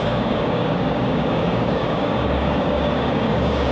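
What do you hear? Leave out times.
Steady, loud background noise with no distinct events.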